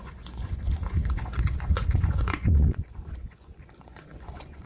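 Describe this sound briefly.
A dog chewing a raw gilt-head bream, with wet crunching clicks throughout.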